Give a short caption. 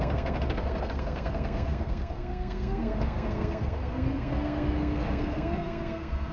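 John Deere 650K crawler dozer's diesel engine running steadily under load as its blade pushes a pickup truck, with wavering metallic squeals and creaks over the engine.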